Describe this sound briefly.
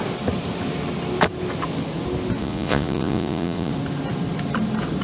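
Tactical nylon gear being handled: four sharp clicks or knocks, spread out, over a low steady hum.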